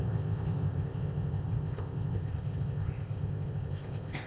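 Mother cat purring close up while nursing her newborn kittens: a steady, deep purr with a rapid flutter.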